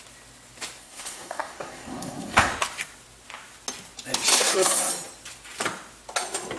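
Pliers and small metal hardware being handled on a workbench: a series of sharp metallic clinks and clatters, with a longer rattling scrape a little past the middle.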